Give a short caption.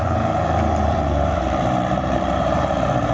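Belarus diesel tractor engine running steadily under heavy load while it pulls a trolley piled high with sugarcane.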